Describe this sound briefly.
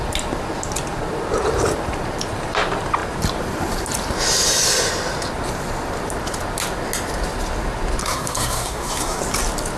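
Close-miked chewing and mouth sounds of a person eating rice noodles in coconut-milk curry, with many small wet clicks and light crunches.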